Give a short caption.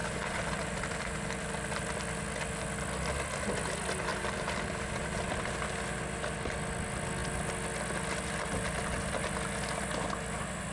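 John Deere tractor's diesel engine running steadily while its hydraulics raise a tipping trailer's body to dump wet sludge.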